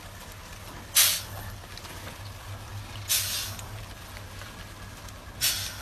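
Heavily loaded three-axle truck creeping downhill, its engine a steady low hum, with three short, sharp air-brake hisses about two seconds apart. The first, about a second in, is the loudest.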